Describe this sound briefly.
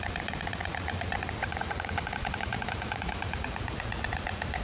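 White storks clattering their bills.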